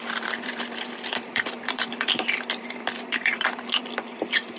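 Nested titanium mugs and a titanium mug pot clinking and tapping against each other as the set is unpacked. The sound is played at four times speed, so the handling comes as a rapid patter of sharp clicks.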